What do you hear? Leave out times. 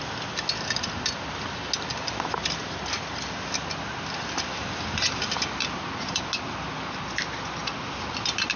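Scattered light metallic clinks and clatters of small gear being handled, over a steady rushing background noise.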